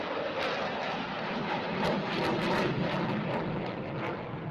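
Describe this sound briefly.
F-16 fighter jet flying overhead.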